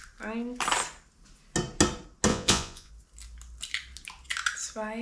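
Eggs being tapped against a stainless steel pot and cracked open by hand: a cluster of about four sharp knocks about one and a half seconds in.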